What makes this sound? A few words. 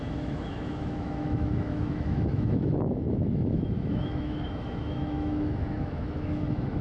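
machinery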